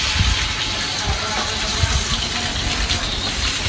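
Water poured from a plastic measuring jug into a hot wok of frying pumpkin pieces, a steady gushing hiss as it hits the pan, with a spatula stirring.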